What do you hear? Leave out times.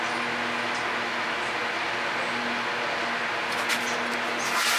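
Steady background hiss with a faint low hum.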